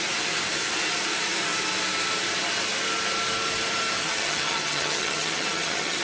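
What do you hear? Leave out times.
Handheld electric drill spinning a drum-fed drain-cleaning cable, running steadily with a few held motor tones as the cable works through a clogged kitchen sink drain.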